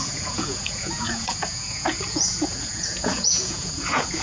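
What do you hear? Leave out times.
Steady high-pitched insect drone in forest, with scattered short high chirps and a few sharp clicks or rustles.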